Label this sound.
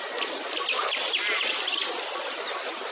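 birds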